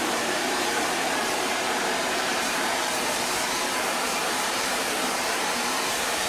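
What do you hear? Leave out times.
Steady, loud rushing noise of machinery in a vacuum-tube factory, even and unchanging.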